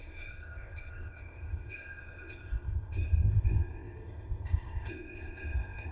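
Several cowbells clanging at irregular moments, their overlapping metallic ringing tones fading between strikes, over a low wind rumble that grows louder about halfway through.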